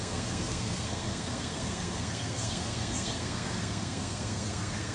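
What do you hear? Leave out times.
Outdoor ambience: a steady low hum.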